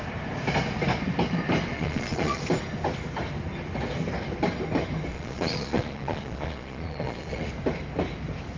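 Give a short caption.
NJ Transit locomotive-hauled train passing a station platform.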